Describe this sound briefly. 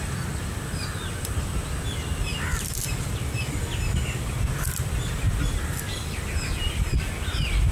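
Outdoor rural ambience: birds chirping and calling on and off.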